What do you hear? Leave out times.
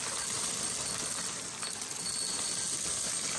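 Numatic Hetty HET-160 tub vacuum cleaner running, its bare metal wand sucking small stones off a carpet, the stones clattering and rattling as they are drawn up the tube and hose.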